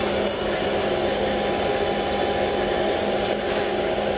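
Steady mechanical whir and hum of a Haas CNC lathe running while its tool is jogged slowly in by handwheel to touch the part face.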